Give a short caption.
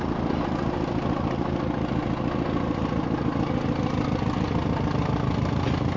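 Class 205 'Thumper' diesel-electric multiple unit's English Electric four-cylinder diesel engine working hard as the unit pulls away and approaches, with the throbbing low beat the class is nicknamed for, growing louder throughout.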